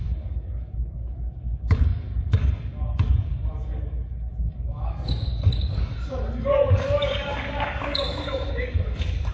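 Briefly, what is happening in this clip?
A basketball bouncing on a hardwood gym floor, with sharp sneaker squeaks, echoing in a large gym.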